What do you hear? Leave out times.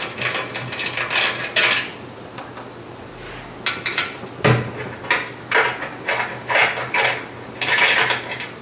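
Small metallic clicks and clinks of a hex key working grub screws out of the corner brackets of an aluminium-extrusion frame, with little screws set down on the table.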